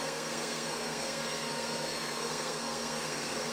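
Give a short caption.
Electric stand mixer running steadily at speed, whisking egg whites made from albumin, a continuous even motor whir with a faint high whine.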